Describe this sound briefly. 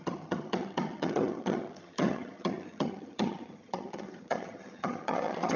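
A screwdriver tapping and pressing along the trunk opening's plastic trim and rubber weatherstrip.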